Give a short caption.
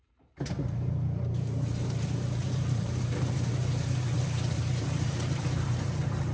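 Kenmore 80 Series top-load washer starting its neutral drain: two faint clicks.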